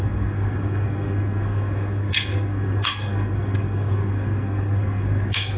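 Three sharp plastic clicks as an Apple 20W USB-C power adapter is handled at its plug pins, the second and third the loudest, over a steady low hum.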